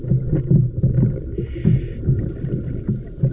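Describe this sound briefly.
A scuba diver's breathing heard underwater.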